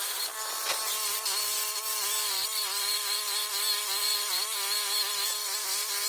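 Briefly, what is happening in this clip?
Walk-behind stump grinder's small gas engine running at high speed as its cutter wheel grinds into a tree stump, with a crackle of wood chips. The engine note wavers and sags briefly several times.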